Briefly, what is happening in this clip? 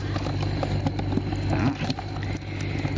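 An engine running steadily with a low, even drone, with scattered light clicks and knocks over it.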